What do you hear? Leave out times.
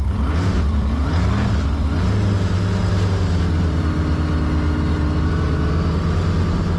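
468 cubic-inch big-block Chevy V8 of a Sanger V-drive boat running hard under throttle.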